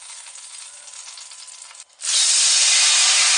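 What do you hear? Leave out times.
Flour-dredged cutlets sizzling in hot oil in a stainless steel frying pan.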